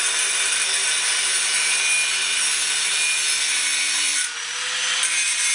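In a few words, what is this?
angle grinder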